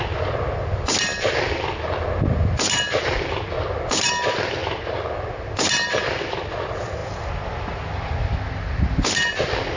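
Benelli M4 12-gauge semi-automatic shotgun fired six times, about one shot every one and a half seconds and then a last one after a longer pause. Each shot is followed by a short metallic ring from the shot striking a steel target.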